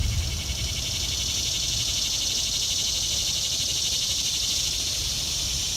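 Insects calling in chorus in summer woodland: a steady, high, pulsing buzz that swells from about a second in, over a faint low rumble.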